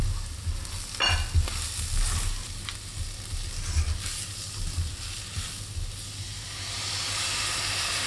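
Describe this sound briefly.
Spatula stirring spices into an onion paste in a stainless steel frying pan.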